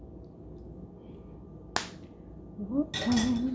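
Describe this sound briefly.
Kitchen utensils handled on a countertop.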